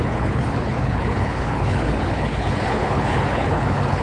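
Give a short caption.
Steady outdoor background noise with a low rumble, even and unbroken, with no single event standing out.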